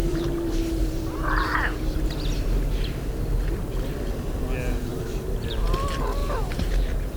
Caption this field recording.
grey seals soundscape ... generally females and pups ... area of salt marsh where the grey seals come to give birth oct - dec ... parabolic ... bird calls ... pied wagtail ... dunnock ... crow ... pipit ... redshank ... starling ... curlew ... all sorts of background noise ...